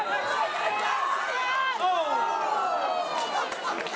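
Several voices shouting and calling over one another, in high, rising and falling calls, with no clear words.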